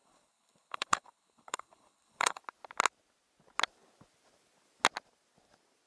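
Dry, woody scrub scraping and crackling against a person pushing through it on foot. There are about half a dozen sharp, irregular crackles, grouped at intervals of roughly a second, with quiet between them.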